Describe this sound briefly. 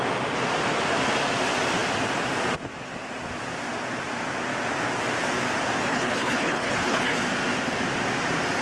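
Rubber-tyred Montreal Metro MR-73 train running along the platform, a loud steady rushing noise with a low motor hum.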